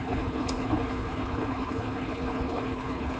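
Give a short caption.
Portable induction cooker running with a steady electrical hum and cooling-fan whir while a pot heats on it.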